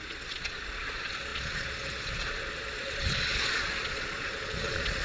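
Rushing whitewater of a river rapid, growing louder from about halfway through as the kayak closes on and enters it, with faint splashes and knocks from paddle strokes.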